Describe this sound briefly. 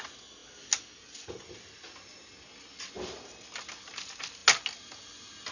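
Plastic snap-fit clips of a Toshiba Satellite C660 laptop's palmrest clicking and snapping as the top case is pried up and lifted off the base. It is a series of sharp, uneven clicks.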